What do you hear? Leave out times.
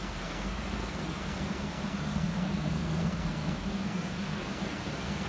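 Fast, high creek water rushing steadily, with a Jeep's engine running at low revs as it crawls over the rocks, its low note wavering.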